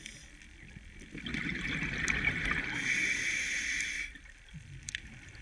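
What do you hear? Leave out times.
Underwater sound heard through a camera housing.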